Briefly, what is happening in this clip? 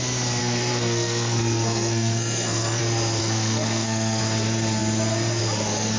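Air-powered mini sander running steadily with a constant hum and hiss, dry sanding a polycarbonate headlight lens with a 500-grit disc to refine the surface after the factory coating has been sanded off.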